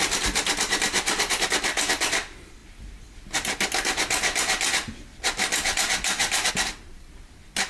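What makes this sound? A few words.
flour sifter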